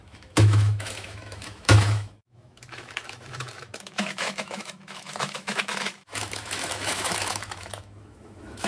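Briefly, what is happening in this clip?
Plastic instant-noodle packets being handled and cut open on a counter: dense crinkling and crackling of the wrappers.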